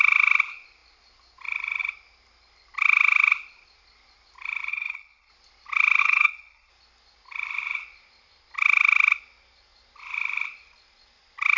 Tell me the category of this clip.
Sound effects > Animals